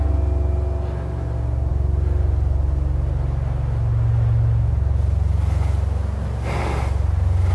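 A low, steady rumble that swells and eases a few times, with a brief soft hiss about six and a half seconds in.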